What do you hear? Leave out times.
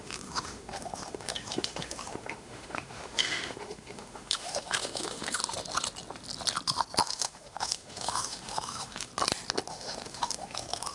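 Cola-flavoured popping candy crackling in a mouth: a dense, continuous run of tiny sharp snaps, with crunching and chewing.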